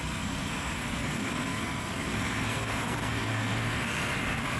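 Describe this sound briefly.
Battered banana fritters sizzling steadily in hot oil in a wok, with a steady low rumble underneath.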